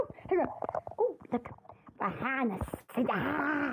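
A woman's voice making short wordless vocal sounds that slide up and down in pitch, with a longer, breathier drawn-out sound near the end.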